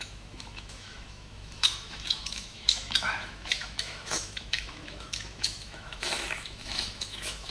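Garlic prawns being pulled apart and peeled by hand: irregular sharp clicks and wet crackles of the shells cracking and separating, with chewing as a piece goes into the mouth near the end.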